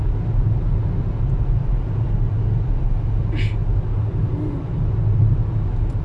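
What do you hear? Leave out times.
Steady low rumble of road and engine noise heard inside a moving car's cabin.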